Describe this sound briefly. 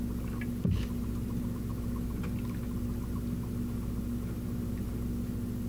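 A steady low hum, with a few sharp clicks and knocks of kitchenware being handled.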